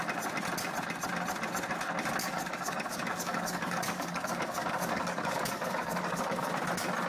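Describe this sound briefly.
Amanco hit-and-miss stationary engine running a belt-driven circular sawbench.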